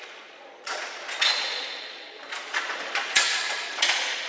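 Ball hockey play: several sharp knocks of sticks and ball striking and hitting the boards, the loudest about two-thirds of the way through, each echoing through the large arena.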